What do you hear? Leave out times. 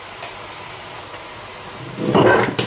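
Kitchen utensils clattering.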